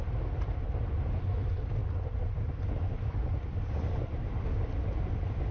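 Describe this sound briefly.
Loud, steady wind buffeting a camera's microphone on a road bicycle moving at race speed.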